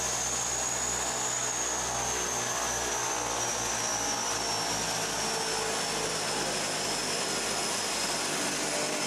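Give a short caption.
The twin PT6A turboprop engines and propellers of a DHC-6 Twin Otter seaplane running, heard from inside the cockpit.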